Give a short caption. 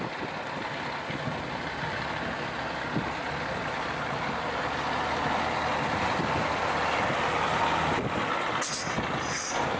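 Diesel engines of a slow column of fire trucks, among them an IFA W50, running as they drive past.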